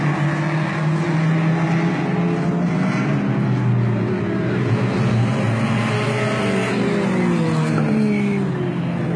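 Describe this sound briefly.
Dirt-track race cars running laps, their engines droning steadily at speed.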